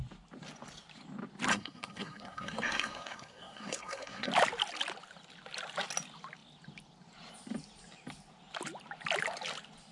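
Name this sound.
kayak paddle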